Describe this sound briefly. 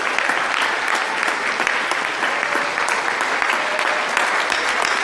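Audience applauding.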